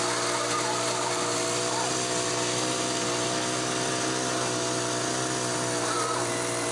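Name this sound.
model engine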